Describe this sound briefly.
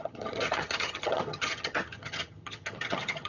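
Cardboard advent calendar door being picked at and torn open along its perforations.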